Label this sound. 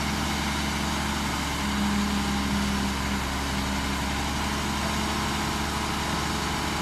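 diesel engine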